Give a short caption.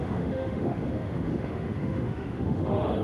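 Steady, loud rushing roar of the Saraswati River, a fast glacial torrent pouring through a boulder channel, deep and rumbling in the low end.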